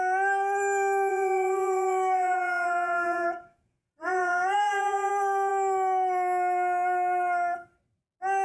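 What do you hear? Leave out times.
A 10-month-old Airedale Terrier howling.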